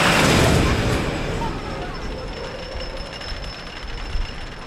Djurgården, Östermalm, Stockholm, Suecia - Gröna Lund
Parc d'atraccions.
Theme Park.
Parque de atracciones.
Stockholm, Sweden, 9 August 2016, 16:13